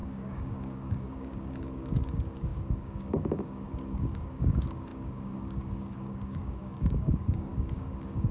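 Handling noise as the metal barrels and parts of a Diana Chaser air gun kit are picked up and turned over in a foam-lined case: low bumps and light clicks, with one sharper knock about three and a half seconds in. A steady low hum runs underneath.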